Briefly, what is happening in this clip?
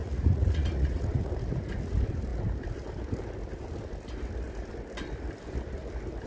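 Bicycle riding on a paved path: a steady low rumble of wind on the microphone and tyres rolling, with a couple of light clicks from the bike.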